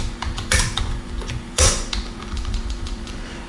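Computer keyboard being typed on: scattered key clicks in short runs, with the loudest keystroke about one and a half seconds in.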